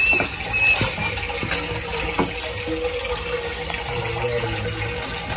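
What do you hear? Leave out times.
Water running and splashing into a fish tank, swirling around a steel plate held in it, over a steady hum. A bird calls in runs of short, evenly repeated high notes.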